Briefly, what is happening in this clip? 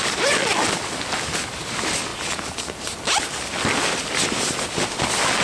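A zipper being pulled in several runs, with a few sharp clicks in between.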